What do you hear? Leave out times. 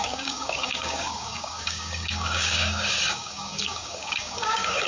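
Close-miked chewing and wet mouth sounds of someone eating aloo paratha with potato curry, with scattered sharp clicks from a steel spoon in a steel bowl.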